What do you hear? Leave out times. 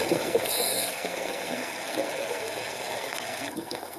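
Muffled underwater noise recorded with the camera submerged: a steady low wash of water sound with a few faint clicks.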